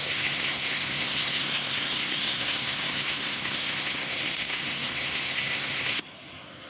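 Whole mackerel frying in shallow oil in a pan: a steady dense sizzle and crackle of spitting oil, which cuts off suddenly about five and a half seconds in.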